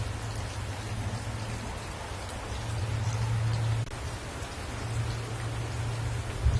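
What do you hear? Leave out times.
Steady rain pattering on spruce branches, an even hiss of drops. Under it runs a low rumble.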